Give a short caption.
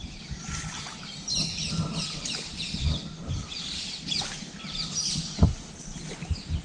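Birds chirping and twittering in the trees, with short whistled notes and bursts of rapid twittering recurring throughout. Occasional sharp knocks from the canoe being paddled, two of them louder than the rest.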